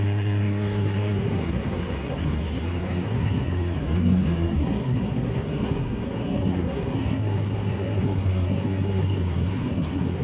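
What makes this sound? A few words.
backhoe loader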